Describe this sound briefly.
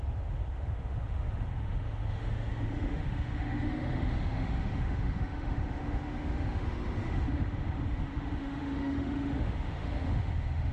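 KTM 790 Adventure's parallel-twin engine running under way.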